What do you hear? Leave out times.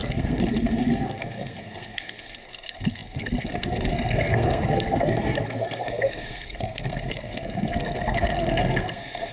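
Scuba regulator exhalations heard underwater.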